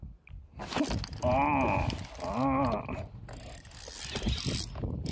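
A sharp click, then two short wordless vocal sounds that rise and fall, then the clicky mechanical noise of a spinning fishing reel being wound in while a fish is on the line.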